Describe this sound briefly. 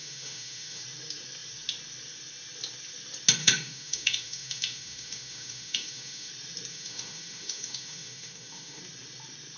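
Tap running steadily into a bathroom sink.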